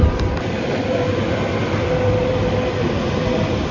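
Steady background hum and hiss of a large airport railway station concourse, with a faint steady tone that fades out about three seconds in and a couple of low bumps near the start.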